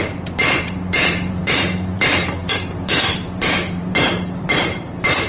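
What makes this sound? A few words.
hammer on anvil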